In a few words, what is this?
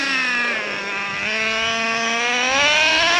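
nitro engine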